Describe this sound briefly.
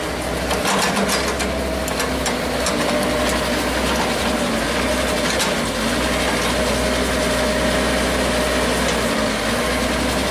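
Daewoo wheeled mini excavator's diesel engine running under hydraulic load, its note dipping and rising as the boom and bucket work.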